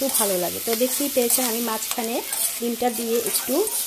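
Vegetables and egg frying and sizzling in a metal wok while a metal spatula stirs them, with short scrapes of the spatula against the pan.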